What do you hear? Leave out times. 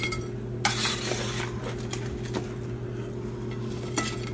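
Metal spatula scraping across a metal baking sheet as baked fries with melted cheese are scooped up, in several separate scrapes with some clinks.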